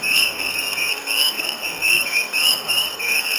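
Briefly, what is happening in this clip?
A chorus of spring peepers.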